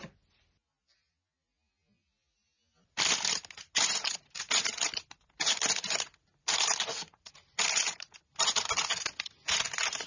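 Clear plastic bags holding a model kit's runners crinkling and crackling as they are handled, in a quick series of about nine short bursts starting about three seconds in.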